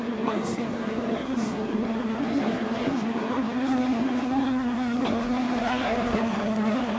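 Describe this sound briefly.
A pack of winged mini sprint cars racing on a dirt speedway oval, their engines at high revs in a loud, unbroken drone whose pitch wavers up and down as the cars lift and accelerate through the turns.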